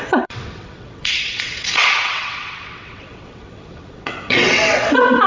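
A drink can being opened: a couple of sharp clicks from the pull tab, then a pop and a fizz of carbonation that fades away. Laughter and voices come in near the end.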